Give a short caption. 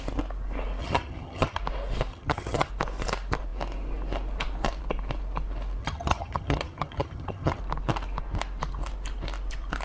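Close-miked biting and crunching of a frozen ice cream bar's hard pink coating: a dense run of crisp cracks and crunches. A steady low hum sits underneath.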